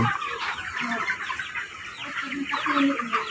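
A large flock of 25-day-old broiler chickens calling constantly: many overlapping high peeps and chirps, with occasional lower clucks.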